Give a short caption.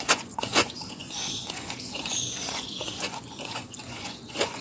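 A hand mixing and mashing onion, chillies and roasted jackfruit seeds with oil on a ceramic plate: soft squishing and crunching, with several sharp clicks scattered through.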